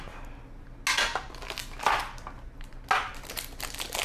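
Metal collector's card tin being worked open, with about four sharp metallic clicks a second apart as the lid is pried and pulled off. Near the end, plastic wrapping crinkles as a wrapped deck box is lifted out of the tin.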